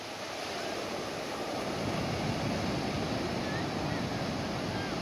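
Surf breaking and washing up the beach, swelling about a second in and staying loud. A few faint, short seabird calls sound above it.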